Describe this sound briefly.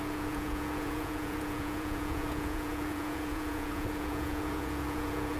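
Steady background hum with one constant mid-low tone, over a low rumble and hiss: the noise floor of the recording, with no other sound in it.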